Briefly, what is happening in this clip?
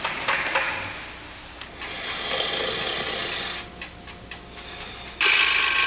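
Alarm clock ringing.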